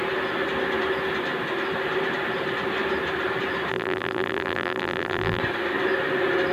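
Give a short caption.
A Nili buffalo being hand-milked: milk squirting in streams into a steel pot, a steady hissing patter with a few steady ringing tones.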